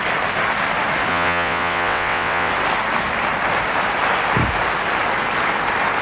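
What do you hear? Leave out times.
A theatre audience applauding steadily.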